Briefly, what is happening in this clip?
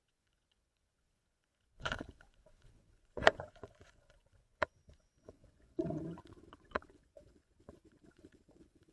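Sound picked up by an underwater camera: sharp knocks and scrapes on the housing.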